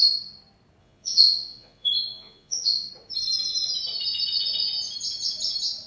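Young goldfinch mule (goldfinch × canary hybrid) singing: four short, high chirped notes about a second apart, then a continuous warbling phrase of about three seconds.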